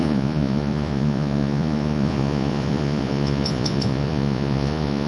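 Steady low drone of running machinery, typical of a ship's engine room, with a few light metal clinks from the pump parts being handled a little past halfway.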